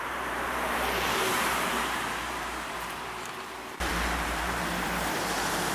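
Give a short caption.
Road traffic on a town street.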